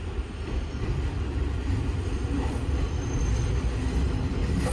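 A Semboku Rapid Railway electric train (7020 and 7000 series) running into the platform: its rumble grows steadily louder as it nears, with a sudden louder rush of noise near the end.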